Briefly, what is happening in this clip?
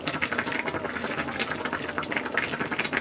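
Sukiyaki broth simmering in its pot: a steady bubbling with many small crackles and pops.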